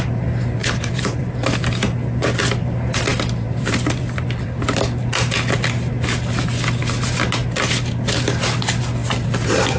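Tarot cards being shuffled and handled by hand: faint, irregular clicks and rustles of card stock.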